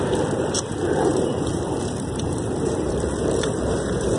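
Wind rushing over a phone's microphone while riding a bicycle: a steady, even rush of noise.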